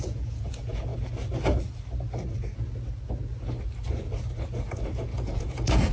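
Fingers working a brass piggyback spade connector apart on a wire terminal: faint scratching and small clicks over a low steady hum, then one sharp click about five and a half seconds in as the connector comes free.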